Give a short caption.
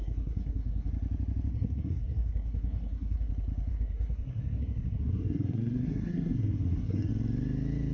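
KTM 950 Super Enduro R's V-twin engine running at low revs with a steady beat.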